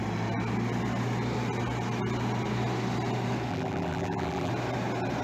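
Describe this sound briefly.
Massey Ferguson tractor powering a KSA straw reaper at work in wheat stubble: the tractor engine and the reaper's cutting and blowing mechanism make a steady, loud mechanical drone with a constant low hum.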